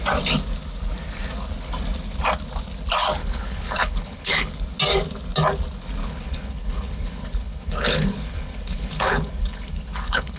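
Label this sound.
stirring spoon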